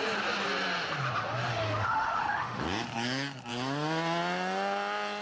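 Rally car engine at full race pitch: it comes off the throttle with the pitch falling, then accelerates hard with the pitch rising steadily.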